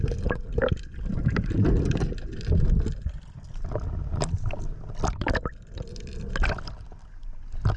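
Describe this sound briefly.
Sea water gurgling and splashing close up, with irregular sharp knocks.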